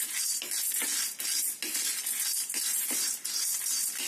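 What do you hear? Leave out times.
Wooden spatula stirring and scraping dry chana dal and dried red chillies around a metal pan while they dry-roast.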